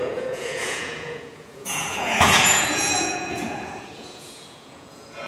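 A man's heavy, forceful breaths and exhales as he strains through the last hard reps of a set on a preacher-curl machine, with a short click near the end.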